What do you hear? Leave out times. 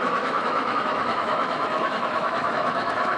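Model freight cars of an O-gauge train pulled by an MTH Imperial N&W J 611 rolling steadily past on the track, a constant rumble and clatter of wheels.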